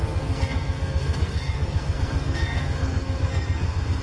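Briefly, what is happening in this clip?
Amtrak passenger train behind a GE Genesis diesel locomotive passing at speed.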